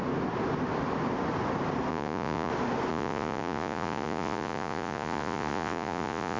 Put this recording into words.
equipment used: edirol recorder, a metro ride between Lionel-Groulx station to Place St-Henri station...